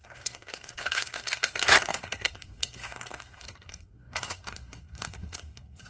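Foil wrapper of a Pokémon card booster pack crinkling and being torn open, in irregular crackling bursts, loudest about two seconds in.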